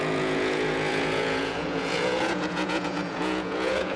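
Grave Digger monster truck's supercharged V8 engine running loud, steady at first, then revving up and down in waves from about halfway through as the truck rears up.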